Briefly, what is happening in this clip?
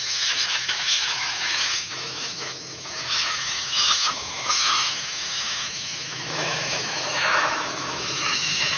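Wood-Mizer LT40 Hydraulic band sawmill sawing a log: a steady hiss of the band blade in the cut and sawdust being thrown out, over the steady hum of the mill's engine.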